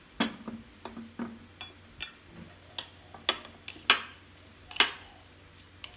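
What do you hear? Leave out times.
Metal spoon clinking and scraping against a ceramic bowl while stirring chopped raw meat with seasonings, in irregular sharp clinks, some louder than others.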